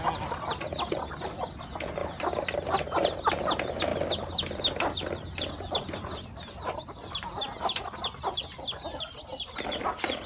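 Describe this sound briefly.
A flock of chickens clucking as they feed, with chicks peeping in quick high calls for much of the time, thinning out in the later part.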